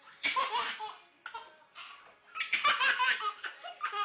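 A baby's hearty belly laughs, in two loud bouts: about half a second in and again near three seconds. He is laughing at scratching.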